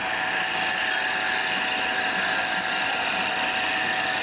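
Grinding machine running with its abrasive wheel grinding a circular metal cutter blade: a steady, high-pitched whine with hiss.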